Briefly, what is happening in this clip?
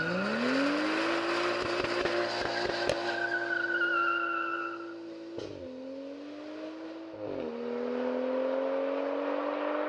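BMW M235i's turbocharged inline-six, through an Armytrix exhaust, revving up hard as the rear tyres spin and squeal in a burnout.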